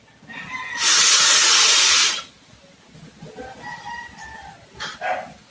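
A drag on a bottom-airflow Il Capo rebuildable dripping atomizer with a very low-resistance coil, fired by a single-battery mechanical tube mod. It is heard as a loud, steady hiss of air and vapour about a second and a half long, starting about half a second in.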